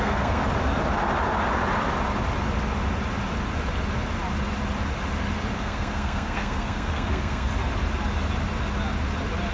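Idling vehicle engines and road traffic: a steady low hum, with a wider rush that swells and fades in the first two seconds.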